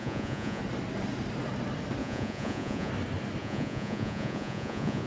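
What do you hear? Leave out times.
Daffodil bulb cleaning machine running: the rotating bulb table and its electric motor, with the suction system drawing skins and dust off the bulbs. A steady low hum under an even, broad rushing noise that does not change.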